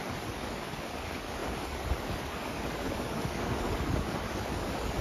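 Torrential rain pouring down, with muddy floodwater rushing along both edges of a road: a steady, even rush of water with no pauses.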